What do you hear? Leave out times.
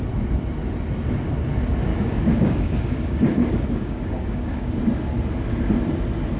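Suburban electric train running between stations, heard from inside the carriage: a steady low rumble with irregular knocks from the wheels over the track.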